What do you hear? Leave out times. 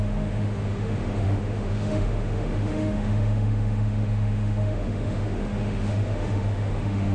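Diesel engine of a New Holland RG140B motor grader running steadily while it works the road, with a deep hum that holds with only slight shifts in pitch and load.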